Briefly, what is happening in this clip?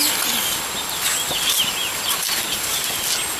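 Birds chirping outdoors, short high chirps scattered through, with a few sharp clicks and rustles close by.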